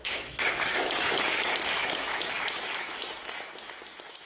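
Audience applauding, starting just after the speaker's thanks, loudest in the first two seconds and then fading out steadily.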